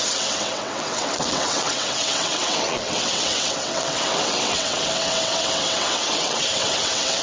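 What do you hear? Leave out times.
Stick vacuum running with a steady motor whine and rushing suction hiss, its brush tool sucking up fluffy lint and crunchy bits from a shag rug. The suction noise surges several times as the tool is pushed into the pile.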